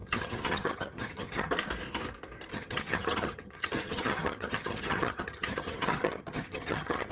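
'Bully for You' fruit machine playing, with a dense run of rapid mechanical clicking and rattling, which briefly drops away near the end.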